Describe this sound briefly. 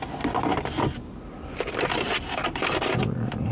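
Hard plastic center-console trim of a 2005 Mazda 3 being handled and fitted back around the cup holder.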